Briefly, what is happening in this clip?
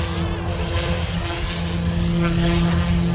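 Goosky S2 electric RC helicopter's rotor and motors whining steadily as it comes down and lands.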